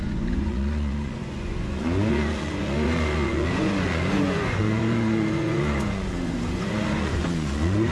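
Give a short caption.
Can-Am Maverick X3's turbocharged three-cylinder engine heard from the driver's seat, its speed rising and falling continually as the side-by-side is driven slowly along a muddy trail. A steady high whine runs along with it.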